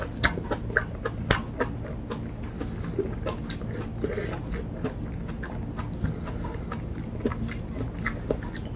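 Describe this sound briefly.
Close-miked chewing of egg-battered, pan-fried tomato slices (tomato jeon): a steady stream of small, irregular wet clicks and crackles from the mouth, with now and then a sharper click of metal chopsticks against the plate.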